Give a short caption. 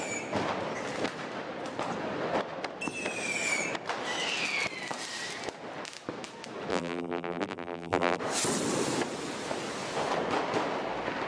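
New Year's Eve street fireworks going off all around: a dense, continuous crackle of firecracker bangs and rocket bursts.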